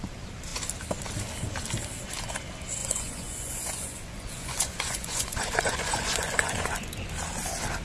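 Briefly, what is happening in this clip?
Metal spoon beating a runny biscuit-and-milk batter in a steel bowl.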